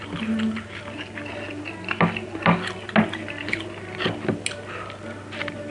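Close eating sounds of a man chewing grilled fish and rice eaten by hand, with wet mouth clicks and smacks. Three sharp clicks a little past the middle are the loudest.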